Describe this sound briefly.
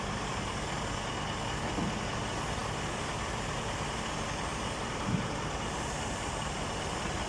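Heavy engine running steadily at idle.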